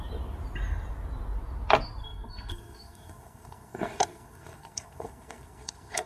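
Hands working on the plastic hose fittings and parts of a car's engine bay: scattered clicks and knocks as parts are handled, the loudest about two seconds in and a few smaller ones near the end. A low rumble runs through the first couple of seconds.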